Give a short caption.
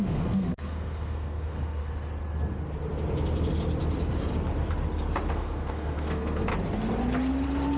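Front-loader garbage truck's diesel engine running.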